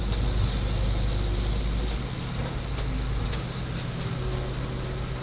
Bulldozer, cleaned sand, Small village, Sound of the waves